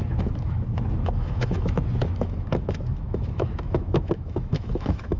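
Freshly landed salmon flopping on the boat's deck, a rapid, irregular run of knocks and slaps against the hull floor, over a steady low rumble.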